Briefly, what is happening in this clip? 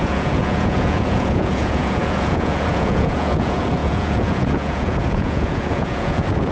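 A Honda Gold Wing GL1500's flat-six engine holds a steady drone while riding, under heavy wind rush on the microphone.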